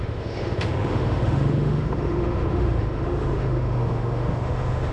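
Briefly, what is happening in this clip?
Motorcycle engine running at low road speed, its pitch shifting a little with the throttle.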